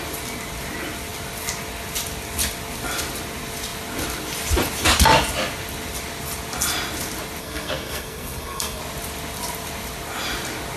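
Soft clicks and scrapes of a metal fork and fingertips peeling skin off hot boiled potatoes on a countertop, with two louder knocks about five seconds in. A faint steady hum lies underneath.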